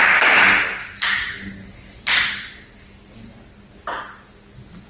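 Table tennis ball hits: four sharp, separate pings spaced a second or more apart, each ringing briefly in the hall.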